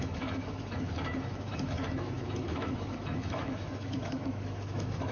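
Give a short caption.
Automatic envelope sorting machine running: a steady motor hum under a busy, irregular clatter of mechanical clicks.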